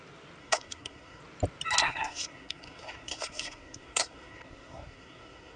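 Metal spoon and fork clicking and scraping against a ceramic plate while scooping sticky rice, a scatter of light clicks. About one and a half seconds in there is a low knock followed by a brief pitched sound.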